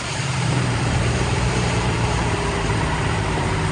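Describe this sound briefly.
A 2006 Honda 50 HP four-stroke outboard running steadily, pushing a rigid inflatable boat on the plane with a broad wake, mixed with wind and the rush of water.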